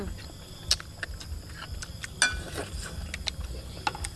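Eating sounds: metal spoons clinking and scraping against ceramic plates, several sharp clicks, one with a short ring. Right at the start a brief falling "mm" from one of the eaters.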